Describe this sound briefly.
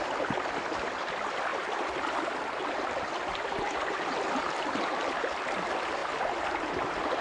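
Steady rush of running water with a fine crackle.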